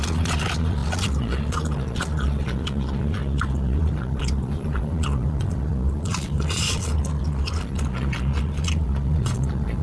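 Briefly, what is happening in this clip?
Close-up chewing of breaded fried chicken nuggets dipped in sauce, with many small, sharp crunches.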